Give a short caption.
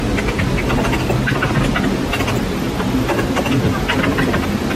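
Typing on a Realforce R2 keyboard with Topre electrostatic capacitive switches: a faint, uneven run of key strokes, beginning a moment in.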